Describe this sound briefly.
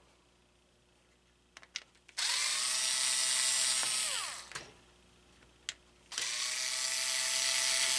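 Cordless electric screwdriver backing screws out of a fan's control circuit board.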